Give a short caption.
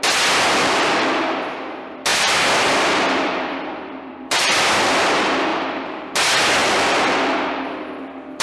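Gunfire from 5.56 mm rifles.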